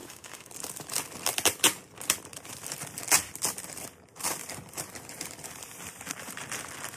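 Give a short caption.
Unboxing handling sounds.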